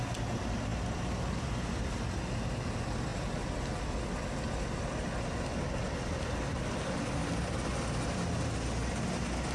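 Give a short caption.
Chevrolet Silverado Z71 pickup truck's engine idling steadily.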